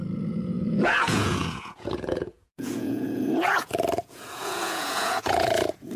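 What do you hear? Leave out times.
Animals growling and crying out in a string of short snippets that start and stop abruptly.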